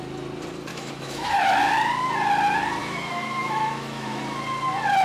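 Kawasaki FR691V 26 hp V-twin engine running on a Gravely zero-turn mower, freshly fitted with new piston rings. From about one and a half seconds in, the tyres squeal on the concrete floor in wavering tones as the mower spins.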